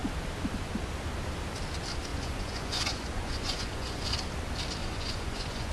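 Pine marten's paws rustling and crunching through dry leaf litter as it walks, a run of quick soft patters starting about one and a half seconds in.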